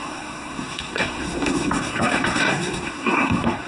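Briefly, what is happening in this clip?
Handling noise: scattered light clicks and rustles.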